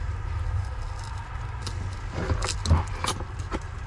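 A plastic LED light strip being pressed onto Velcro along the edge of a van's headliner: a run of small clicks and taps in the second half, with one louder knock about three seconds in, over a low steady rumble.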